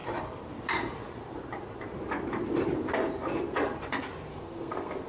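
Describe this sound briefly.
Irregular clicks and light knocks from hand work on a pickup truck's bare steel frame.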